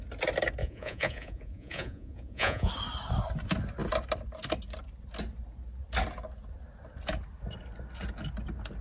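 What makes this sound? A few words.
car starter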